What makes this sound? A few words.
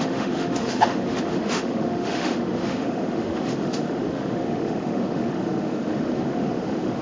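fabric rustling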